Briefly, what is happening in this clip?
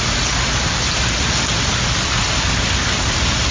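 Steady rain falling on trees, grass and a lake, an even hiss with a low rumble underneath.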